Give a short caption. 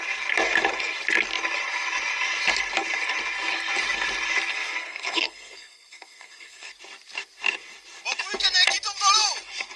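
Mountain bike ridden over a rough, wet track, heard from a camera mounted on the bike: a steady rolling noise with frequent sharp rattles and knocks as it goes over bumps.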